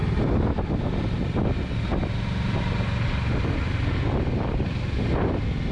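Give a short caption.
A vehicle's steady low rumble, with wind buffeting the microphone.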